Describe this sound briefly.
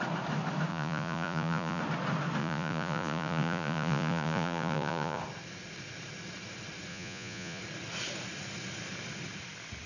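Miniature ride-on live steam locomotives running, steam hissing.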